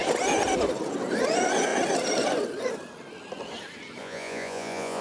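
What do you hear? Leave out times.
Electric RC monster truck motors and drivetrains whining, the pitch sweeping up and down over and over as the throttle is squeezed and let off.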